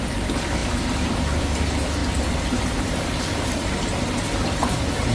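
Steady rain with water pouring and trickling, a continuous even hiss.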